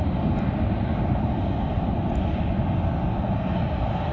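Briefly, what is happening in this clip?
Boeing 737-800's CFM56 jet engines running loud and steady at high power as the airliner rolls down the runway, slowly fading as it draws away.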